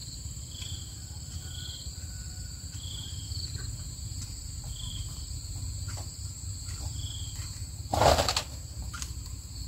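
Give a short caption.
Outdoor rural ambience dominated by a steady high-pitched drone of insects.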